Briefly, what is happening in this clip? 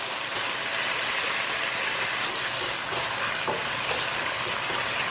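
Chicken wings sizzling and bubbling in a nonstick wok in black pepper sauce thinned with a little water, a steady frying hiss. A wooden spatula stirs and turns the wings, adding a few light clicks and scrapes against the pan.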